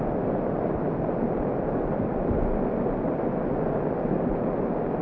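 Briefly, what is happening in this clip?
Muddy flash-flood water after a cloudburst, rushing past in a steady roar.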